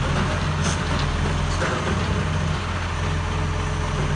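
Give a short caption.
Dennis side-loader garbage truck's diesel engine idling steadily.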